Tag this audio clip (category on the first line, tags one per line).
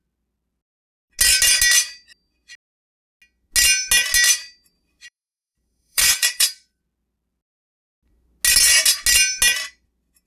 Sound effects > Objects / House appliances
attack
battle
blade
combat
designed
drop
dropping
duel
fight
fighting
hard
karate
knife
knight
kung-fu
martialarts
medieval
melee
metal
metallic
scatter
surface
sword
swords
TMNT
weapon
weapons